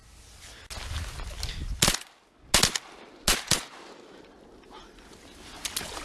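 A volley of about five shotgun blasts in quick succession from two hunters firing together, starting about two seconds in and over within two seconds.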